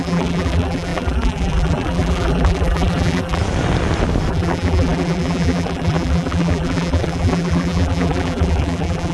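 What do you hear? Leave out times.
Quadcopter drone's motors and propellers whirring steadily, heard from the drone's own onboard camera, with wind rushing over the microphone.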